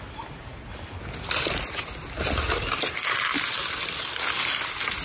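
Dry leaves and grass rustling and crunching underfoot. It is irregular and scratchy and starts about one and a half seconds in after a faint start.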